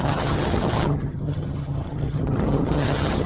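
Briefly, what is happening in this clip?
Wind buffeting the microphone of a camera carried by a skier going downhill, with the hiss and scrape of skis on hard-packed snow that swells and fades with the turns.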